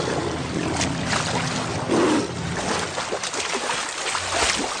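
Heavy water splashing and churning as large animals thrash through a river, in surges of spray about a second apart, easing off near the end.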